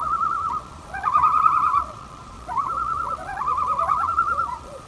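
Common loons giving their wavering tremolo call, several voices overlapping, in three bouts: one ending just under a second in, one short bout, then a longer one.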